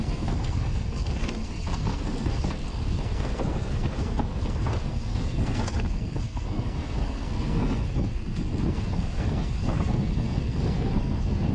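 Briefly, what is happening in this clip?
Wind rushing over the microphone and a downhill mountain bike rattling over a rough bike-park trail at speed, with a constant rumble and many small knocks and clatters.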